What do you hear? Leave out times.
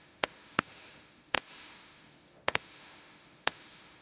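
Power Pearls 96 firework firing its 96 coloured pearls one after another.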